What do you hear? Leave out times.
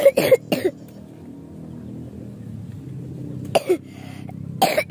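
A person coughing in four short fits of one to three coughs each.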